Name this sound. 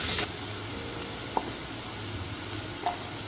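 frying onions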